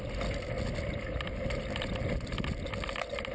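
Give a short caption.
Mountain bike on Kenda tires rolling fast over a dirt trail: a steady rumble and rattle of tires and frame over the ground.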